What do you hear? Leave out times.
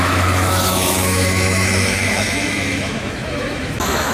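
Busy street sound: road traffic passing, with voices of a crowd of football fans in the background and a low rumble throughout.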